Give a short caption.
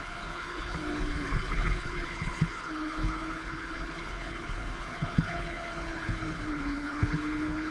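Go-kart running at speed, heard from onboard: a steady motor whine that dips in pitch several times and climbs again, over low rumble from the track and occasional short knocks.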